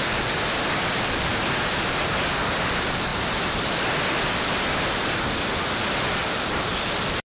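Model glider's motor and propeller running flat out right by the onboard camera's microphone, a loud rushing noise with a high whine that wavers up and down in pitch. Cuts off abruptly to silence about seven seconds in.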